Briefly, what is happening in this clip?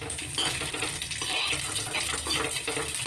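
Raisins frying in ghee in a metal kadhai.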